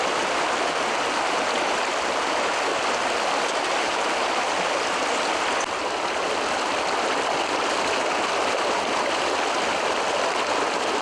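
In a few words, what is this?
stream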